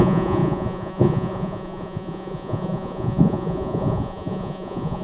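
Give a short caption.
Thunderstorm.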